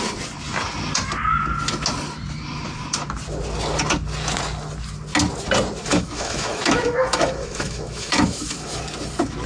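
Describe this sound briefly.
Irregular clicks and knocks of hand tools and parts being handled during mechanical work, over a steady low hum.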